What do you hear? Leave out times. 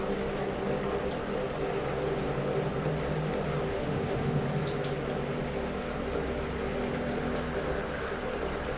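Shower running: a steady spray of water falling on a tiled floor, with sharp little splashes of drops.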